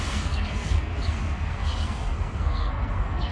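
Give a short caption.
Outdoor ambience: a steady low rumble of wind on the microphone.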